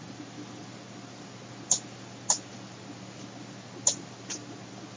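Computer mouse buttons clicking five times, sharp and short, in two close pairs and then a single click near the end, over a faint low hum.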